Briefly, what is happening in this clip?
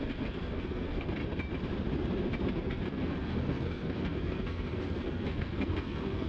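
Freight cars (covered hoppers and tank cars) rolling steadily past: a continuous rumble and clatter of steel wheels on the rails.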